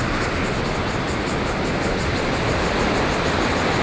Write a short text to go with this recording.
Walking in the park, Various water sounds, Waterwheel, Cicadas sound